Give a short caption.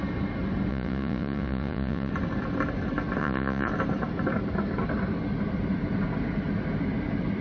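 Airliner lavatory sink: water runs into the basin over the steady low drone of the aircraft.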